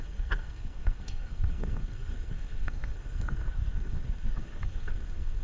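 Wind buffeting an unshielded microphone in uneven gusts, with scattered light clicks and knocks over it.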